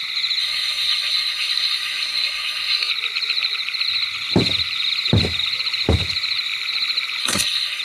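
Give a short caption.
Night-time ambience of a calling frog or insect chorus, a steady high-pitched pulsing trill. Scattered through it are a few sharp clicks.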